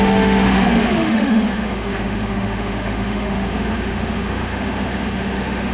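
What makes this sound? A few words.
forklift engine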